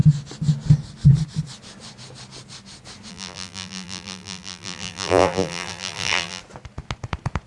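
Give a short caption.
Hands rubbing and patting on a bare back close to a condenser microphone.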